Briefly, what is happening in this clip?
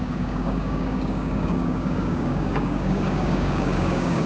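JCB backhoe loader's diesel engine running as the machine drives slowly over a dirt road, its note shifting up and down.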